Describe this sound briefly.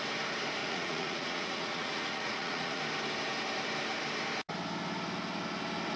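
Allis-Chalmers 8070 tractor's six-cylinder diesel engine running steadily under load while pulling a disc harrow, heard from the cab.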